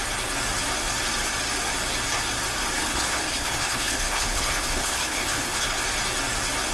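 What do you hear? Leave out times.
Rain falling steadily: an even, unbroken hiss with no separate drops standing out.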